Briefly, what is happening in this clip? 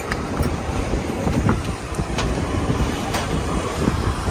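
Cab door and step of a JCB 3DX backhoe loader giving a few light clicks and knocks as the operator climbs in, over a steady low rumble.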